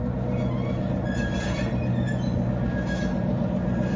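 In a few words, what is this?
diesel locomotive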